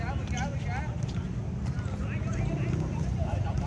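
Background voices of people talking and calling out across outdoor courts, over a steady low rumble, with a few sharp taps scattered through.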